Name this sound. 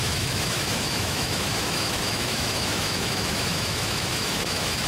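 insects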